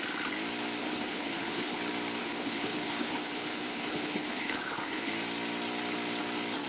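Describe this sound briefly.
Air-cooled VW flat-four (1745cc) with twin Dellorto FRD 34 carburettors running at idle on 50 idle jets.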